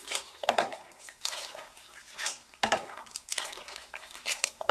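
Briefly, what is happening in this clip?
Thick milk mixture ladled up and poured back into an aluminium saucepan from a height, splashing.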